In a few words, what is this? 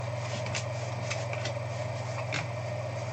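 trading cards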